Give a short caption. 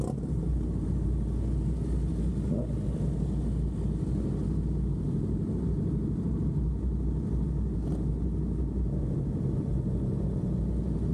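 Motorcycles running at low speed, a steady low engine sound with no revving.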